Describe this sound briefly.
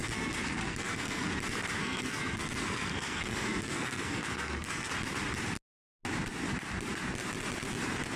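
Dense, continuous barrage of firecrackers and ground-launched fireworks going off in the street.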